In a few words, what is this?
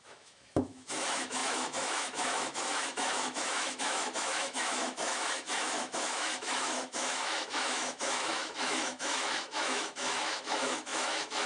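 rasp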